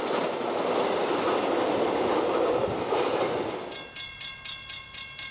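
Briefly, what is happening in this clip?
Metra double-deck gallery cars rushing and clattering past at speed.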